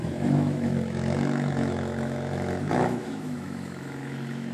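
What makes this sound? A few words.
car engine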